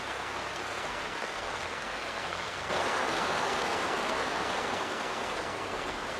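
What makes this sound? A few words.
rain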